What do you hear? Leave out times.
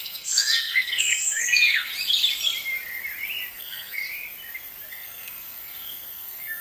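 Birds chirping and calling: a busy run of short, high, sweeping notes from several birds, with brief lulls now and then.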